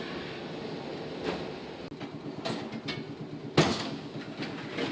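Interior of an old wooden-bodied tram: steady running rumble and rattle of the car, with a few knocks and one loud clunk about four seconds in.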